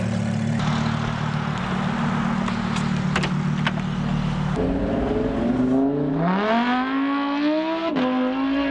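A Lamborghini Huracán's V10 idles steadily for about five seconds. Then a car accelerates: the engine note climbs steadily and drops at an upshift about eight seconds in.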